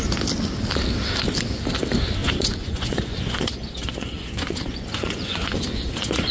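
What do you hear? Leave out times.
Footsteps on a paved footpath: short, irregular clicks of shoes over a steady low rumble.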